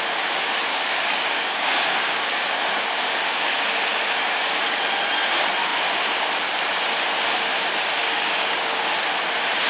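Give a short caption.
Automatic train-washing machine spraying water and running its rotating brushes along the side of an electric train as it rolls slowly through.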